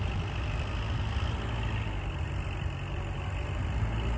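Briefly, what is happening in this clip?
Kubota tractor's diesel engine running under load as it pulls a rotary tiller through flooded paddy mud.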